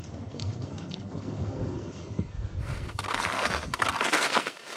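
A low, rough rumble with a few scrapes as an inflatable dinghy is dragged by rope across wet mud. About three seconds in, this gives way to loud, irregular crunching and scraping of skis moving over crusty snow.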